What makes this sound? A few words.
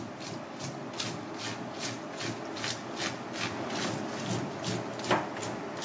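fish scaler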